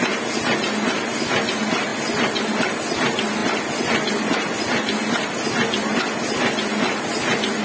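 Heidelberg KORS single-colour sheetfed offset press running at speed, feeding and printing sheets with a steady, rhythmic mechanical clatter.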